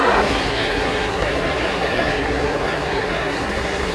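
Steady outdoor background noise with an uneven low rumble; a louder sound cuts off about half a second in.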